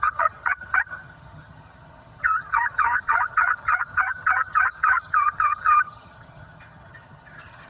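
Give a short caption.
Wild turkey calls in loud runs of quick, evenly spaced notes.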